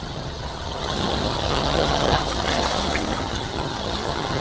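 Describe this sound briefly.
Wind rumbling and buffeting on the microphone over a steady wash of surf.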